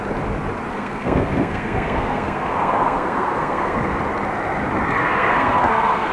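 Steady rushing wind and road noise picked up by an action camera on a moving bicycle. There is a brief thump about a second in, and a louder swell of rushing noise through the middle.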